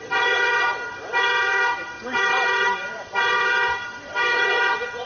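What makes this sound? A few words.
car alarm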